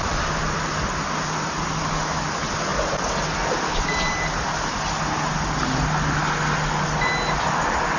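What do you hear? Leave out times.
Insects chirring steadily in the background, a thin high even drone.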